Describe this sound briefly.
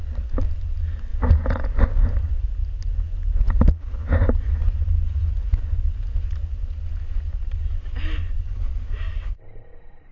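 Wind buffeting a camera microphone.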